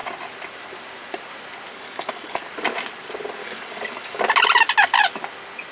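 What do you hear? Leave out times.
Hands fitting a gimbal plate onto quadcopter landing-gear legs: scattered small clicks, taps and rattles of the plate, frame and small parts.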